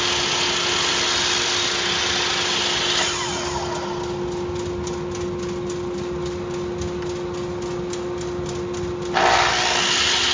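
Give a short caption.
Electric miter saw running steadily, its blade cutting off a lip of patch wood on a tapered chair leg.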